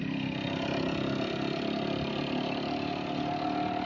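An engine running steadily, with a thin whine that comes in about halfway through.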